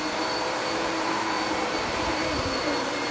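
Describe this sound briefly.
Dirt Devil PowerMax Pet bagless upright vacuum running over carpet: a steady motor whine with a lower hum that slides up and drops back over and over as it is pushed back and forth.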